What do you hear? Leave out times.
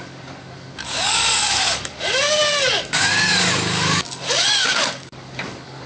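Corded electric drill run in four short trigger bursts, its motor whining up to speed and dropping away each time, as the bit works into a wooden slat. The third burst holds steadier and longer.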